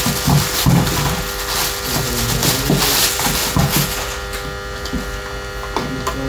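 Clear plastic bag crinkling and rustling as it is pulled off a boxed air compressor and crumpled, with a knock about a second in. After about four seconds only quieter clicks of handling remain.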